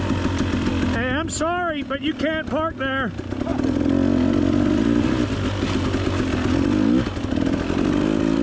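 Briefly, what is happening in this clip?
Dual-sport motorcycle engine worked hard through deep mud.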